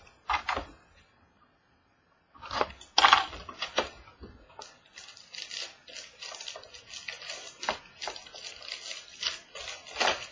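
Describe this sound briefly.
Trading card packs and cards being handled, with crinkly rustling and a run of quick ticks and taps.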